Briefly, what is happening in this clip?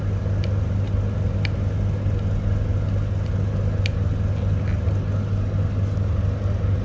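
Steady low mechanical hum from the Kyocera TASKalfa 5052ci copier standing open and powered, with a few faint clicks.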